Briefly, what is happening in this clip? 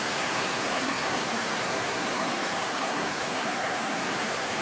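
Steady rushing noise of ocean surf breaking on the shore.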